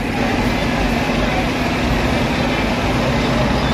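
Steady city traffic noise, a rumble of road vehicles passing below, with a steady low hum.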